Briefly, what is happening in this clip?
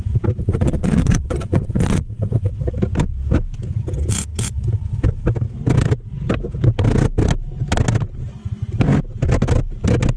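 Workshop hand-work noises: irregular knocks, clatter and scrapes over a steady low hum.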